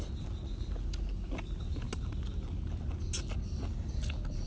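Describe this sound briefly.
People eating with chopsticks: crunching and chewing raw papaya salad and lettuce, with many short sharp clicks of chopsticks against a metal tray, over a steady low rumble.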